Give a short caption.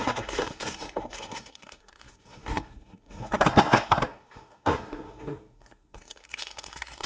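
Foil trading-card pack wrappers crinkling and tearing as packs are opened, with cards being handled.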